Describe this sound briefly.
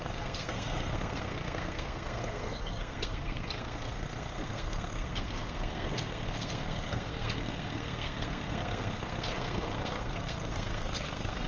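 Steady mechanical running of a miniature DIY tractor driving its rotating drill drum into sand, with faint ticks scattered throughout.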